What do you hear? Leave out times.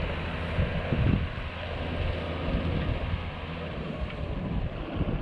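Wind buffeting the microphone over the steady drone of a John Deere 6930 tractor's diesel engine as it pulls a trailed field sprayer across the field.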